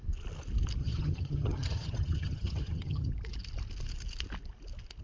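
Water sloshing and splashing with many short knocks around a small inflatable raft, over a low wind rumble on the microphone.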